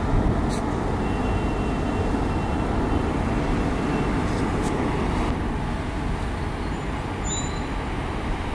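Indian Railways WAP-4 electric locomotive rolling slowly along the platform while shunting: a steady low rumble with a few sharp clicks.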